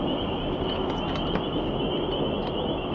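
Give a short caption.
A fish flopping on a wooden dock, making a few faint taps against the boards over steady outdoor background noise.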